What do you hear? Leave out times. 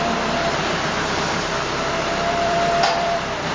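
Tractor engine running steadily while its rear-mounted bale cutter works a round silage bale, with a steady high whine held throughout. A few sharp knocks.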